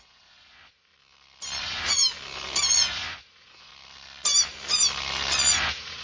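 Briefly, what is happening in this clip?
A squeaky toy squeezed in three bursts of a few high, wavering squeaks each.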